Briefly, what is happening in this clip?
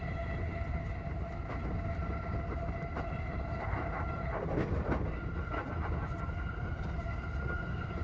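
E233 series electric train running, heard from inside the driver's cab: a steady low rumble of wheels on rail with a steady pitched motor whine.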